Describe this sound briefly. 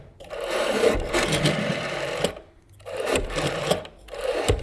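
Rotary telephone dial being turned and released again and again, digit after digit.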